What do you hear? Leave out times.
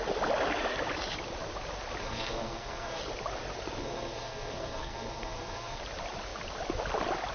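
Someone wading through a shallow, pebbly stream.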